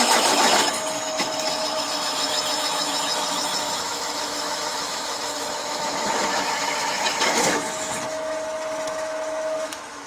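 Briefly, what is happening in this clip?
Pillar drill running and boring a hole into a cast tractor leveling-box housing.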